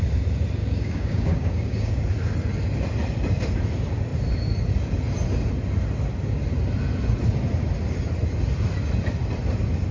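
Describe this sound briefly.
Double-stack intermodal freight train rolling steadily past: a continuous deep rumble of steel wheels on rail with clickety-clack over the rail joints and a few brief high squeals.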